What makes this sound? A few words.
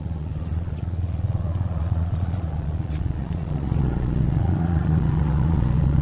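vehicle engine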